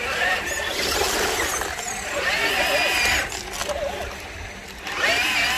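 Electric motor and geared drivetrain of a radio-controlled crawler truck whining in spells of about a second, the pitch rising and falling as the throttle is worked.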